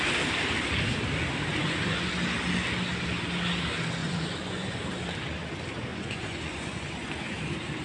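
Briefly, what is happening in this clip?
Street traffic on a wet road: a steady hiss, with cars swishing past on the wet pavement.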